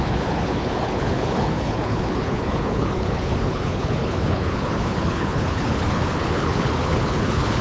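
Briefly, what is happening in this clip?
Sea surf breaking and surging over shoreline rocks, a steady loud rushing, with wind buffeting the microphone.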